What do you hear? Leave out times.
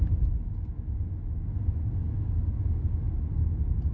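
Car engine and tyre road noise heard from inside a moving car: a steady low rumble.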